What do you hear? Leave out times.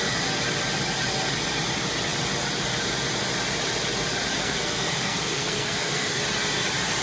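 Steady, even machinery din of a running plastic pipe extrusion line, a constant hiss-like noise with a few faint steady tones and no rhythm.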